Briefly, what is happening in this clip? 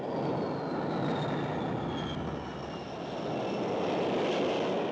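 Jet engine noise.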